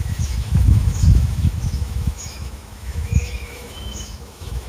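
A small songbird chirping over and over, short high chirps about two a second. Irregular gusts of wind buffet the microphone with a low rumble, loudest about a second in.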